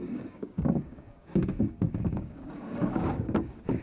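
A 1/4-inch luan trim panel being worked loose from its industrial-strength Velcro: irregular knocks, scuffs and scrapes of the panel against the vehicle interior, with two sharp clicks around the middle.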